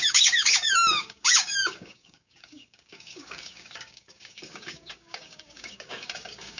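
A rubber squeak toy is squeezed rapidly for about two seconds, giving a run of loud, high squeaks that fall in pitch. Then ducklings peep softly.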